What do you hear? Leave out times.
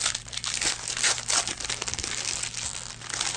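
Foil wrappers of Donruss football card packs being torn open and crumpled by hand.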